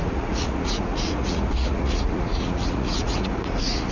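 Stylus scratching across a tablet screen in a run of short strokes as straight line segments are drawn, with one sharper tap near the end, over a faint steady hum.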